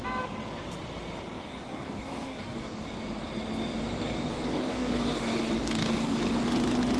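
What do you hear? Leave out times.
City street traffic: vehicles running past.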